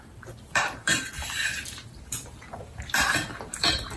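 Metal forks clicking and scraping against dinner plates: a handful of faint, short taps spread over a few seconds.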